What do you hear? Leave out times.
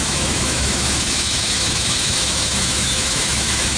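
Shelled corn pouring steadily from a grain semi-trailer's hopper gates onto the steel grate of a dump pit, a continuous loud hiss, over a steady low machine hum.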